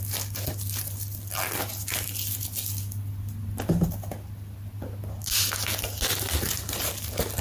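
Plastic shrink-wrap being torn and peeled off a steelbook case, crackling and crinkling in small irregular bursts. The crinkling grows denser and louder from about five and a half seconds in.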